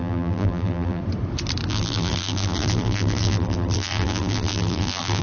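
Foil trading-card pack wrapper crinkling as it is handled, then ripped open in two loud tears about three and a half and four and a half seconds in.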